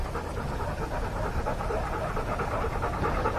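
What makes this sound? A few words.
dog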